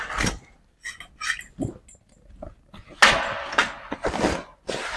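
Telescopic annex support pole being extended and handled against the tent canvas: scattered clicks and knocks, with a sharp knock about three seconds in and another just after, and brief fabric rustling.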